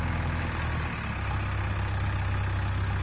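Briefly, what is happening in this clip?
JCB 3DX backhoe loader's diesel engine running under hydraulic load, its speed stepping up and down as the front loader bucket is raised and tipped.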